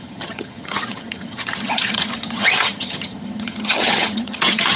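Plastic shrink-wrap being torn open and peeled off a CD jewel case, crinkling in irregular bursts that start about one and a half seconds in.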